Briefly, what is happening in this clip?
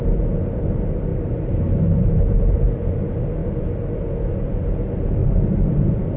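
Road noise inside a moving car's cabin at highway speed: a steady low rumble of tyres and engine with a faint even hum.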